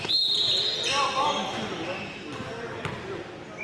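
A referee's whistle gives one steady, high blast about a third of a second in, lasting about a second, in a large gym, with voices and a few sharp knocks of a basketball on the hardwood floor after it.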